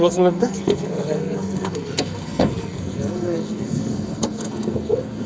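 A few sharp clicks and knocks from a small hatchback's doors being handled, the fullest about two and a half seconds in. Brief talking comes at the start, over a steady low hum.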